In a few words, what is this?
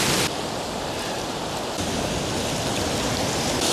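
ocean waves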